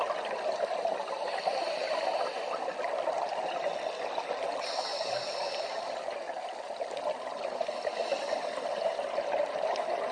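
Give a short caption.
Steady underwater rushing picked up by a diving camera.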